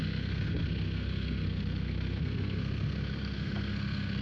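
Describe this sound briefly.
Land Rover Discovery Td5's five-cylinder turbodiesel engine running off-road, the revs rising and falling in repeated surges as it climbs over rough ground.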